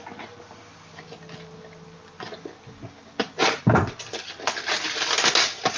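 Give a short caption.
A sealed box of trading cards being opened and handled.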